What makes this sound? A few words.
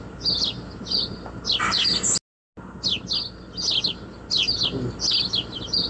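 pencil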